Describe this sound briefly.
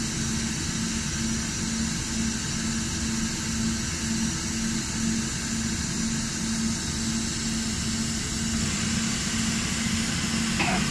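Disco DAD3350 dicing saw making a test cut.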